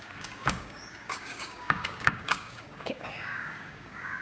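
Knife and carving fork knocking and scraping against a wooden cutting board while a roast chicken breast is carved: a handful of sharp, irregular taps.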